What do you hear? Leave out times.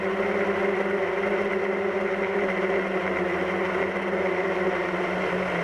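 DJI Phantom quadcopter's motors and propellers humming steadily, heard up close from the camera mounted on the drone.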